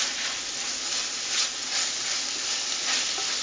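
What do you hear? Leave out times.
Food sizzling and crackling in hot oil in a stainless steel frying pan.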